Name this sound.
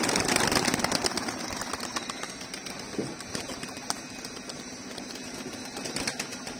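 pigeon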